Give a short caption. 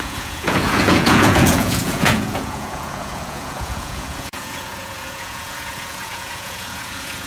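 A vehicle engine idling steadily with a low hum.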